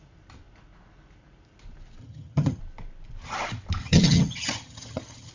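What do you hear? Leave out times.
Packaging being handled and torn open by hand.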